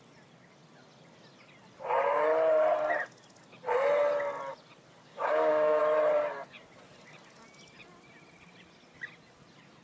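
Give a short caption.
A moose calling.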